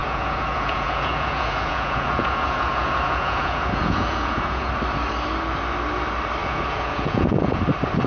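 CSR SDD7 diesel locomotive running steadily as it hauls passenger coaches slowly past, a low rumble with a faint steady whine over it. About seven seconds in, a short cluster of low thumps rises above it.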